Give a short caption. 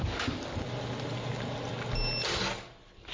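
Kitchen clatter and a low hum.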